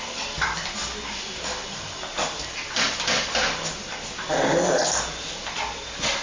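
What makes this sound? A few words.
dog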